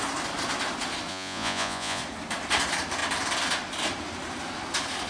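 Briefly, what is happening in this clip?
Freight train of bogie flat wagons loaded with concrete sleepers rolling past, wheels clattering over rail joints with repeated knocks, some louder around a quarter and nearly the whole way through.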